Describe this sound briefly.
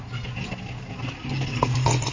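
Close-up eating sounds: wet chewing and lip smacks on a mouthful of rice and fried fish.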